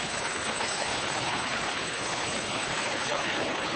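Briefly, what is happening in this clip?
Steady, even rushing noise of car-body paint-shop machinery, the drying-oven air blowers and body conveyors, with a faint thin high whine on top.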